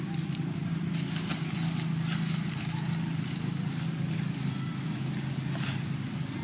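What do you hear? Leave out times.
Steady low rumble throughout, with scattered light crackles and ticks on top.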